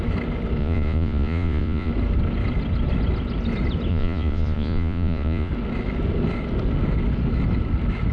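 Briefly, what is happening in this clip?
Steady riding noise from a bicycle on an asphalt cycle path: wind on the microphone and tyre rumble, with a faint steady hum.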